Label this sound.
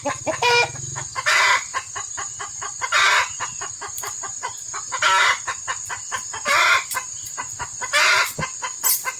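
chicken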